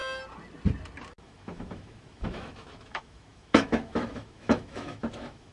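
A series of knocks and clicks as an enamel coffee pot is handled on top of a wood stove: two low thuds early, then a quick cluster of sharper clicks in the second half.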